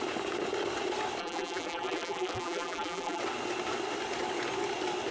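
KitchenAid stand mixer running its dicer attachment: a steady motor hum with irregular light clicks as onion chunks are dropped in and cut into dice.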